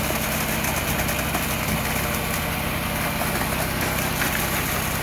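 Concrete pump's engine running steadily with a low, even drone while wet concrete is pumped into foundation formwork.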